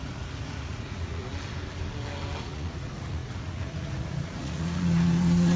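Steady rain hiss. Near the end a DJI M210 quadcopter's propeller hum, flying fast in sport mode, swells louder for about a second and a half, then fades.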